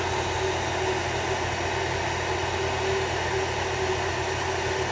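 Cheap hot air rework station blowing steadily: a constant rush of air with a low hum from its handpiece fan, heating the solder on a 0-ohm surface-mount resistor to lift it off the circuit board.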